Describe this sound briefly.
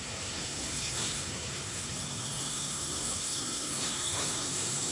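Dental drill whining at a high pitch on a tooth under root canal treatment, its pitch sliding up and down as it cuts.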